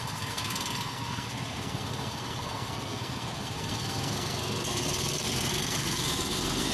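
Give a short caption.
Go-kart driven at speed around a track.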